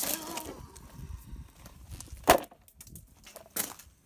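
Hammer blows on a fidget spinner lying on a plywood board: a clattering hit at the start, then separate sharp knocks, the loudest about halfway through and two more near the end.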